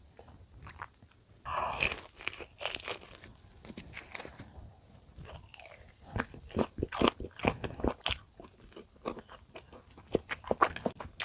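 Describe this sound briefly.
Crunching bites and chewing of a crispy fried chicken wing from a peanut caramel chicken, the fried batter crackling between the teeth.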